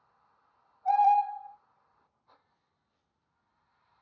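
Loksound 5 sound decoder in a Bachmann 9F model steam locomotive, playing one short steam whistle blast, under a second long, through its megabass speaker. A faint hiss sits under it beforehand, and a small click follows soon after.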